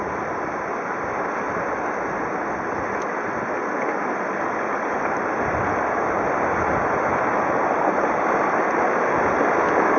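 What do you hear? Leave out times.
Road traffic on snow-covered streets.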